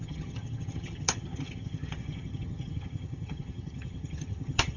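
A small engine running steadily at low revs with a fast, low putter, and a few sharp clicks over it.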